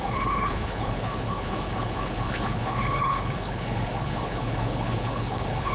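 An animal calling three times: short pitched calls about half a second in, about three seconds in and at the very end, over a steady low hum.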